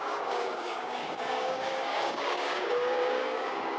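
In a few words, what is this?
race car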